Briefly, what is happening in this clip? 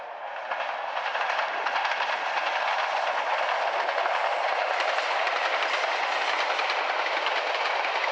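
Diesel-hauled passenger train of Pullman coaches running past close by, its wheels running on the rails.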